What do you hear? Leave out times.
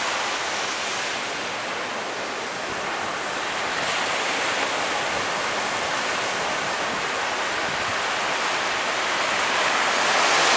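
Surf breaking on a beach in slow swells, with wind on the microphone.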